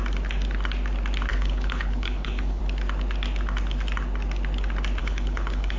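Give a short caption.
Continuous fast typing on a Qwertykeys QK60 mechanical keyboard with an acrylic top, aluminium plate, lubed and filmed TTC Heart linear switches and AirC keycaps: a dense run of key clacks with a steady low hum underneath.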